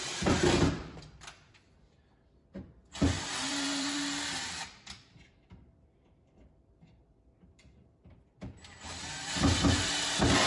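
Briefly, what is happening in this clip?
Cordless drill driving screws to fasten a drawer slide inside a cabinet.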